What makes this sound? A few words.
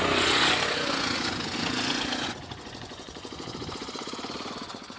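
motorcycle engine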